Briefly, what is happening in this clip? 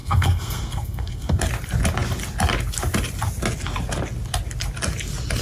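German shorthaired pointer chewing an air-dried, hair-on whole pig foot: irregular gnawing with sharp crunches as her teeth work the bone and skin. The louder crunches come in the first two-thirds.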